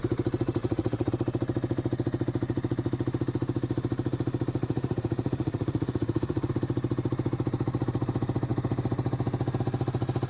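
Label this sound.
motorcycle engine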